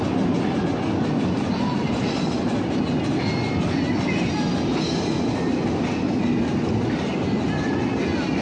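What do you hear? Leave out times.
Miniature amusement-park train rolling steadily along its narrow track, heard from a riding car: a continuous rumble with wheel clatter over the rail joints.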